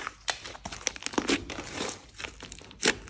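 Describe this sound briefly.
Thick glossy slime mixed with foam beads being kneaded and pressed by hand, giving a dense run of irregular sticky clicks and crackles.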